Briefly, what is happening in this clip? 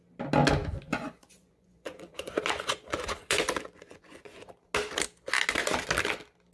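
Scissors snipping through a stiff plastic blister pack, with the plastic crackling and crinkling as it is handled and pulled apart. It comes in irregular bursts of sharp clicks and rustles with brief pauses between.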